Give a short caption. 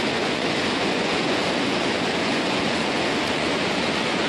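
Steady, even rushing noise that does not rise or fall.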